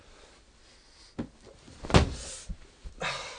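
Handling noise on a bed: a few dull thumps, the loudest a little past the middle, then a short hiss near the end.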